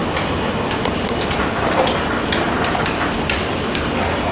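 Scattered light metallic clicks and clinks, about half a dozen, a few with a brief high ring; the loudest comes about a second in.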